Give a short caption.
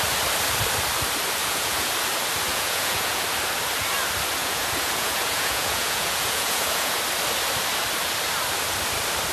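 Steady hiss of small waves washing onto a sandy beach.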